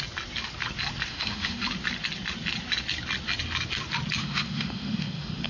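Two-piece jointed wooden wake bait clacking as it kicks back and forth on a steady retrieve: the wooden sections knock together in hard, cue-ball-like clicks, several irregular clicks a second, over a low background rumble.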